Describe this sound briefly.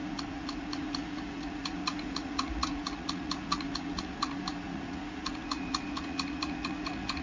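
A computer keyboard's Delete key tapped rapidly and repeatedly to get into the BIOS at boot.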